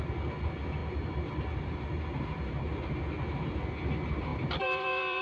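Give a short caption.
Diesel locomotive running as it rolls along the track, with wheels clacking over the rails.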